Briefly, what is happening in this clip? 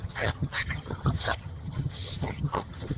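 French Bulldog digging in loose dry dirt, its front paws scraping and flinging soil in quick irregular strokes, while it snores and snorts through its short nose with its face in the hole.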